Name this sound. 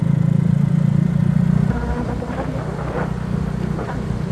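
engine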